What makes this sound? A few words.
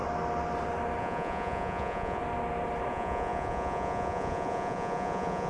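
machine hum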